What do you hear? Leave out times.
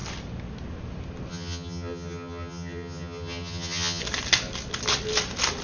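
A trading card box being opened and its plastic pack wrapping torn and crinkled by hand: scattered sharp crackles and clicks.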